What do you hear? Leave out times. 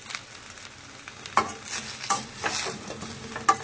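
Perforated steel skimmer ladle stirring and tossing deep-fried cabbage balls with onion and capsicum in a hot steel pan, with irregular scrapes and clinks of metal on metal over a steady sizzle of frying.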